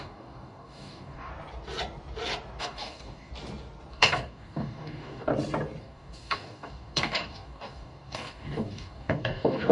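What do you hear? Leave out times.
Wooden spatula and spoon blanks and jigs being handled on a wooden workbench: irregular knocks, clacks and scraping as pieces are picked up, set down and slid against each other.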